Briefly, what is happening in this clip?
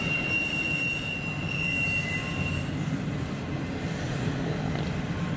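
Cars of a CSX intermodal freight train rolling past, heard from inside a car: a steady rumble of wheels on rail.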